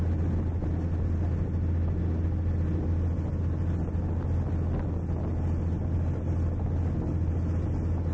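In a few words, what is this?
boat engine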